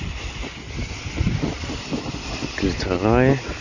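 Handheld fountain firework burning with a steady hiss as it sprays sparks, with wind buffeting the microphone. A short spoken word near the end is the loudest sound.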